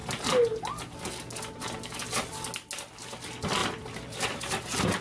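Plastic packaging crinkling and rustling in irregular crackles as fish fillets are pulled out of their vacuum pack, with one sharper knock about five seconds in.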